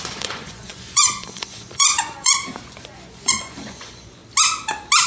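About six short, sharp, high-pitched squeaks, coming at irregular intervals roughly a second apart.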